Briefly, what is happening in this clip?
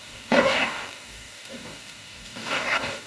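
Spatula stirring and tossing penne pasta in a frying pan: a dozen or so scraping strokes.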